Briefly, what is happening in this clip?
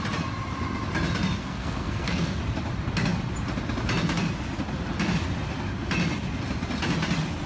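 Intermodal freight train rolling past close by.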